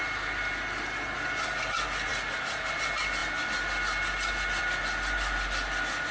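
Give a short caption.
Large old Schaerer lathe running with a steady whine and low hum.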